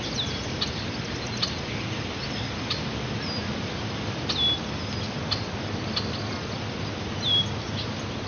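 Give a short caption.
Birds chirping: many short, high calls, several with a quick downward hook, scattered over a steady background hiss.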